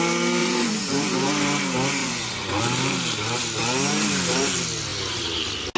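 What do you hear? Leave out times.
Stihl petrol brushcutter running at high revs while cutting tall grass, the engine note wavering slightly under load.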